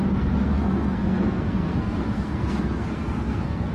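Steady outdoor background noise with a low rumble and no distinct events, picked up by a news field microphone.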